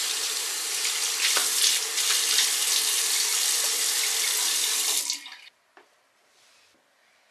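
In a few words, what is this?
water tap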